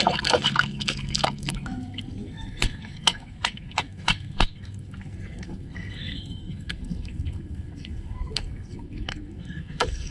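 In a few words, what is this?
water splashing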